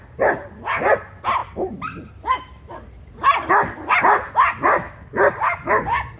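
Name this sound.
puppy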